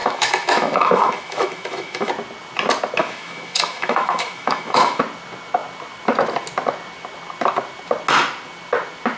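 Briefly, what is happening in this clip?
Irregular small metallic clicks and clinks, with a few louder knocks, as a screwdriver works the terminal screws of a wall outlet and the outlet and its wires are handled.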